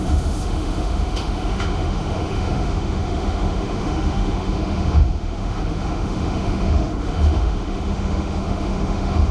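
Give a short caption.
Steady low rumble of a stern trawler's deck machinery, with wind and sea noise, as the trawl net is winched up the stern ramp.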